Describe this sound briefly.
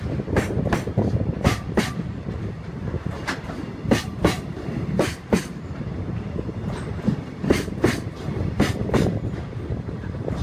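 Container freight wagons rolling past on steel wheels, with a steady rumble and quick, irregular clickety-clack as the wheelsets cross rail joints. A few brief high wheel squeals come through.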